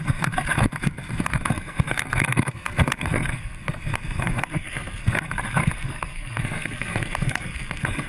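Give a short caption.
Mountain bike ridden fast over a bumpy dirt singletrack, heard from a camera on the rider: a continuous rush of wind on the microphone with constant irregular rattling and knocking from the bike over the bumps.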